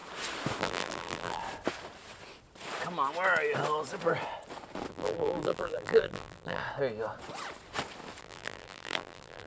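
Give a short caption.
Winter boots crunching and shuffling in deep snow, in irregular steps and scrapes.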